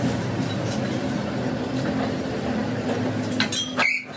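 Metal lathe running with a steady motor hum as it turns a steel truck wheel disc, with metal clinking. Near the end a few sharp metallic clinks come together, then the running sound drops off suddenly.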